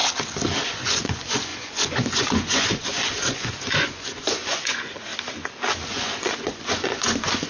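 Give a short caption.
Hands kneading and pressing a lump of slime: irregular sticky crackles and small pops.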